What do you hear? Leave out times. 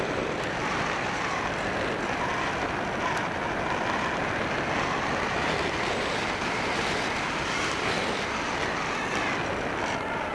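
Steady rushing wind noise on the microphone of a camera carried aboard an E-Uhu RC model aircraft in flight, with faint pitched hums that come and go.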